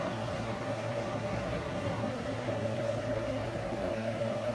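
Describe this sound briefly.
MAG VTC-1600 CNC vertical turning center moving its ram and saddle along the cross rail under power. A steady drive whine sits over the machine's hum.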